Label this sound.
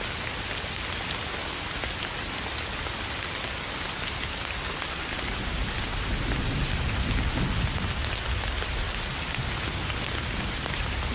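thunderstorm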